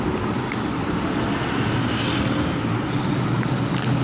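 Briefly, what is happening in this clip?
Plastic snack packets crinkling and crackling as they are handled and set down on a table, with scattered sharp clicks.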